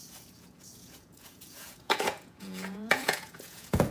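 Salt sprinkled from a plastic container onto raw chicken pieces in a stainless steel bowl, a faint hiss, followed by sharp clicks and knocks of plastic seasoning containers being handled and set down on the counter about two seconds in, around three seconds, and loudest near the end.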